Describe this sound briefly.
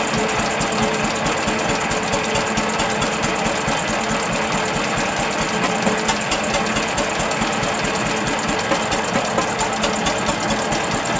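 Restored Guyot type C single-cylinder stationary engine running steadily with a fast, even clatter.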